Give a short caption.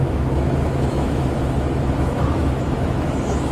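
Heavy diesel engines of working tracked excavators and a dump truck, a loud steady low drone.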